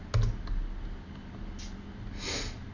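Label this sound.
computer keyboard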